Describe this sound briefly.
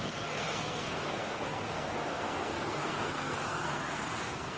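Boeing 737-900 CFM56-7B jet engines at take-off thrust as the airliner rolls past.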